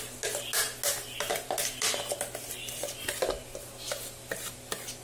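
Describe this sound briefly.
Light, irregular clicks and scrapes of a steel mixer jar being emptied of thick mango batter into a glass bowl, over a faint steady low hum.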